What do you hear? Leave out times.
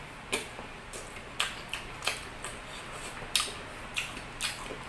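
Close-up eating sounds of someone chewing soft chicken liver and rice.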